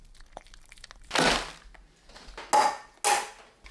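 A small dog crunching hard food pellets: four loud, sharp crunches, irregularly spaced over a few seconds.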